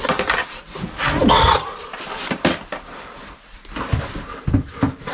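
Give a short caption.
A caver breathing hard in irregular puffs while crawling through a tight cave passage, with short scrapes and knocks of clothing and gear against the rock.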